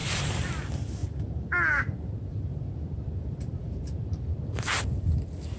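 A crow cawing twice, two short harsh calls about two seconds apart, the second louder. Between them there is a brief hiss, and a short sharp sound comes later.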